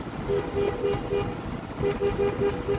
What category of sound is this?
Sound effects > Vehicles